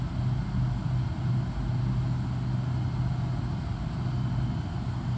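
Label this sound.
jet engine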